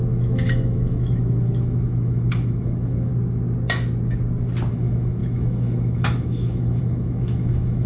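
Kitchenware clinking: a handful of short, sharp clicks and knocks of utensils or dishes, the loudest about three and a half seconds in, over a steady low hum.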